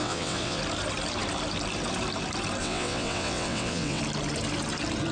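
Water falling and splashing steadily from a homemade cement indoor waterfall fountain into its basin.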